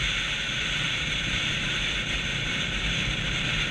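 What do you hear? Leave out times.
Steady wind rush over the microphone with the low, even drone of a motorcycle engine cruising at highway speed. The bike is an Indian Scout V-twin.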